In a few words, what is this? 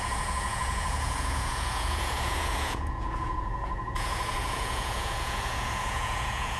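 spray gun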